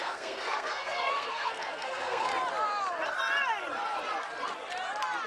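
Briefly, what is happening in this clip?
Football crowd in the stands, many voices cheering and shouting over one another.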